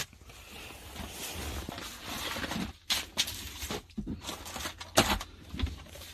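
Document folders being handled: paper and plastic folder sleeves rustling and sliding, with several sharp clicks and knocks as the folders are opened and moved.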